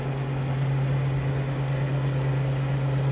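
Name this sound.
boat engine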